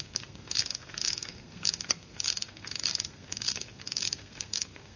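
Transmetals 2 Prowl toy's button-driven spinning wing gimmick: plastic gears ratcheting in short rattling bursts, about two or three a second, as the back button is pressed over and over and the wings whirl.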